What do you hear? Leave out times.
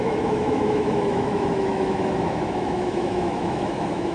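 Docklands Light Railway train running with steady wheel-on-rail rumble, heard from inside the carriage.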